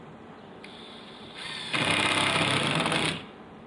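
Power drill running under load as it drives a screw into a plywood subfloor, a buzzing run of about a second and a half starting about two seconds in, after a fainter whine about a second in.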